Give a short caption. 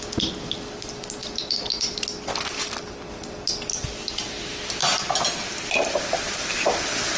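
Corn tortillas sizzling in hot oil in a skillet.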